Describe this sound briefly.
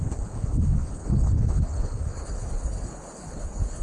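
Wind buffeting the microphone in uneven low gusts over a faint, steady high-pitched drone.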